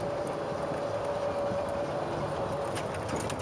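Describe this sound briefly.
1993 Club Car DS golf cart running along a paved path, with a steady whine and a few sharp rattles and knocks from the cart.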